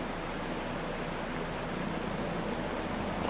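Steady rushing of shallow river water over stones, with a rising whine coming in near the end.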